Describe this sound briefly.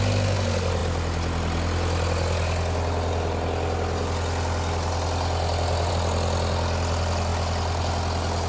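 Case 580E backhoe loader's diesel engine idling steadily.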